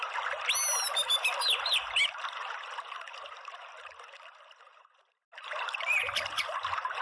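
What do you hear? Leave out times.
Orange-headed thrush calls over running stream water.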